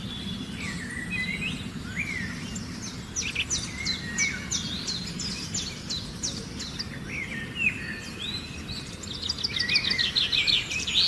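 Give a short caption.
Songbirds singing: bursts of rapid trills mixed with short chirps.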